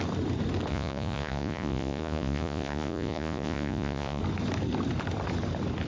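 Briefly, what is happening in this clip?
Light rain pattering: many scattered drops ticking irregularly over a steady low rushing noise.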